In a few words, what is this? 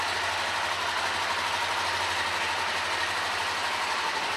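motorcycle engine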